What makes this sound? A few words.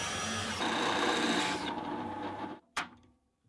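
power saw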